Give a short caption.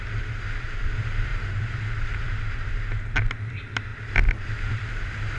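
Continuous rushing noise and low drone of a camera riding fast along a rough forest dirt trail, with sharp knocks from the ground a few times.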